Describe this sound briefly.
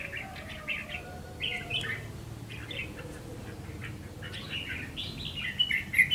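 Red-whiskered bulbuls calling: scattered short chirps and warbled phrases.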